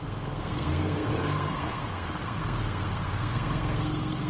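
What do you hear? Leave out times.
Citroen SM's Maserati V6 engine idling steadily while the hydraulic suspension raises the car off its lowest setting.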